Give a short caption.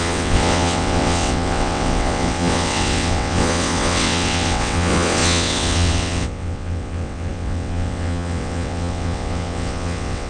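Mitsubishi Lancer Evolution VIII's turbocharged 4G63 inline-four running, its revs rising and falling as it is driven slowly.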